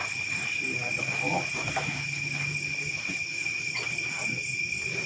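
Night insects, crickets, trilling steadily at one high pitch, with fainter higher tones over it. A faint low hum sounds from about a second in to about two and a half seconds in, and there are a few faint knocks.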